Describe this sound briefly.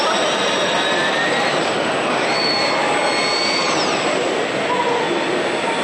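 KUKA industrial robot arm's servo drives whining.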